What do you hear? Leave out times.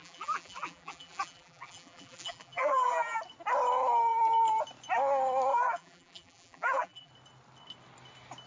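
Beagles baying while working a scent trail.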